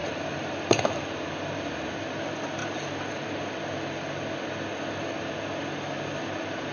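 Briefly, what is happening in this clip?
Steady whirr of an electric fan running, with a few clinks of steel kitchen utensils being handled.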